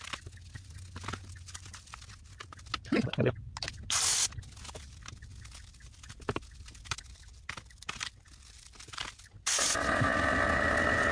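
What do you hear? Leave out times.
Plastic cling wrap crinkling in small crackles as it is pressed onto and peeled off a painted wooden lure.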